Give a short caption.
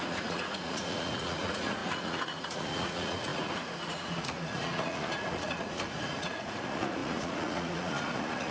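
Wine bottling line running: a steady machinery din with frequent sharp clicks and clinks from glass bottles moving through the filler.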